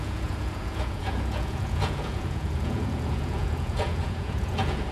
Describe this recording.
Recorded from the 5th floor of my apartment, in Barra, Salvador in Brazil. The seemingly never ending roadworks are in full swing in this World Cup 2014 host city. There are growing doubts that they will be finished in time. They say that all will be completed, but in the Brazilian way. With the paint still wet....The roadworks can be heard, as always, along with the omnipresent shore-break. The thunder is starting to roll in, as we are now in the rainy season. The ominous soundscape mirrors the growing unrest in the country, at this; "their" World Cup. Only 20 days to go.....